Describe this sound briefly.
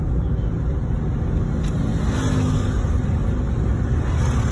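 Steady low rumble of a car's engine and tyres on the road, heard from inside the cabin while driving.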